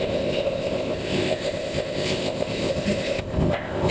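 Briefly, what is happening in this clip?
Plasma cutter's torch cutting through steel sheet, a loud, steady hissing buzz.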